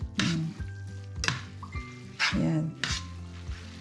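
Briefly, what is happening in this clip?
Metal tongs tossing spaghetti in a stainless steel sauté pan, with irregular clinks and scrapes of the tongs against the pan and the swish of oily pasta over a light sizzle.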